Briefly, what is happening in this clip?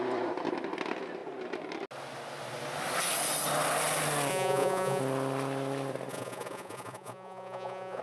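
Rally cars passing at full speed on a gravel stage, one after another, three loud passes in all. Between the peaks the engines rev up and down through quick gear changes.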